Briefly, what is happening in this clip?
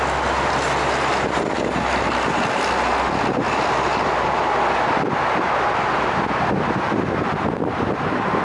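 Mercury Marauder's 4.6-litre V8 running as the car drives slowly up across the lot, a low rumble under heavy wind noise on the microphone.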